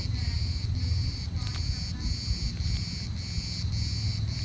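A cat crunching and chewing on a small snake held in its mouth. Behind it, insects chirp in even pulses, just under two a second.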